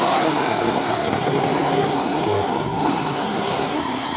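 Several demolition derby pickup truck engines revving, their pitch rising and falling as the trucks drive and ram each other.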